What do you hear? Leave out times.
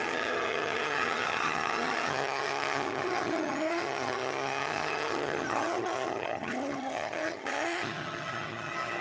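Holden Commodore doing a burnout: the engine is held at high revs with its pitch wavering and dipping as the throttle is worked, over the rush of spinning rear tyres.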